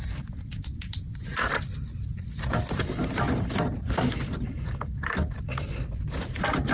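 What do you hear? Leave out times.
Irregular clicks, metallic clinks and scraping of hand-tool work with a screwdriver at a car's firewall, mixed with rustling from handling.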